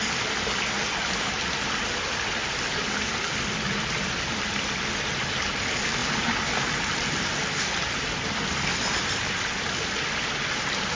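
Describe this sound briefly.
Shallow river water running steadily over gravel and a concrete edge, an even rushing sound with a few faint droplet ticks.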